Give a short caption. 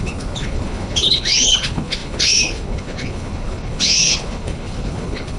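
Red mosaic canaries in a flock giving short chirping call notes, scattered irregularly throughout, sometimes several in quick succession.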